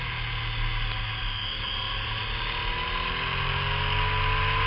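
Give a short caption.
Onboard sound of a motorcycle being ridden through a run of curves: the engine's pitch rises and falls again and again with the throttle, over a steady low drone and rushing wind and road noise.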